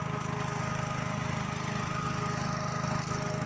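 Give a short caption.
Petrol engine of a red Pro Cut walk-behind lawn mower running steadily while it is pushed across grass, mowing.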